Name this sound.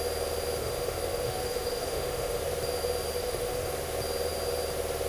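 aircraft engine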